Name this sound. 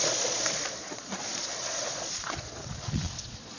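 dry grass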